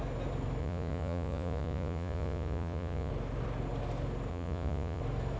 Lower East Side, New York, NY, USA - Early morning Stanton St
Early morning activity, 5am, Stanton St NYC.
13 April, 05:00